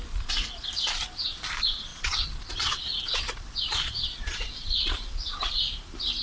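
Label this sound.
birds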